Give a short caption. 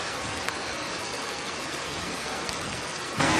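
Steady hiss of rain and wet-road traffic on a freeway.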